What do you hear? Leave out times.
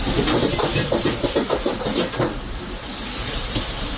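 Food sizzling in a hot steel wok on a wok range.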